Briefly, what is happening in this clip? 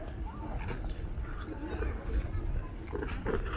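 Voices of people out on the frozen lake, talking and calling at a distance, with sharp clicks and scrapes from footsteps on the ice and a steady low rumble underneath.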